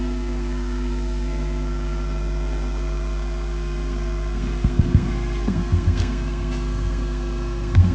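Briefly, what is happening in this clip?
Steady electrical mains hum in the sound system.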